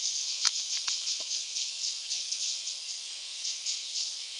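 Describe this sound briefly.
Tropical forest ambience.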